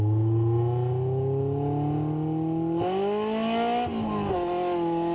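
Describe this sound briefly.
Honda Civic EF sedan's four-cylinder engine accelerating, heard from inside the car.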